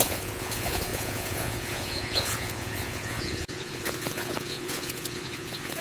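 A dove cooing over a steady low hum, with a brief knock just after the start.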